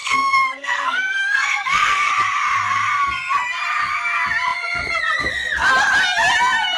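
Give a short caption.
Several young people screaming with joy at an acceptance, high, loud, overlapping shrieks that burst out at once and carry on almost without a break.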